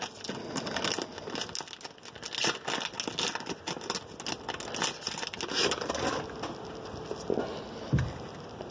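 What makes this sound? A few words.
card pack wrapper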